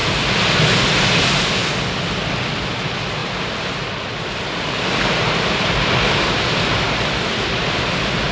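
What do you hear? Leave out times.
Sea surf washing onto a beach.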